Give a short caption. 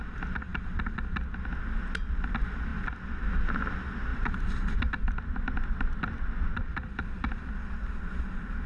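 Mountain bike descending a rough dirt singletrack at speed, heard from an on-board action camera: wind rumbling on the microphone, with constant rattling and clacking from the bike over the trail.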